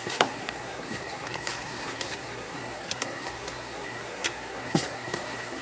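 A few sharp plastic clicks and knocks from a white hand-cranked spiralizer being handled, the loudest about five seconds in, over a steady low hum with a faint high tone.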